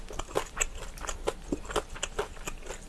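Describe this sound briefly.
Close-miked eating sounds of a person chewing cream pasta and glass noodles: a steady run of wet mouth clicks and smacks.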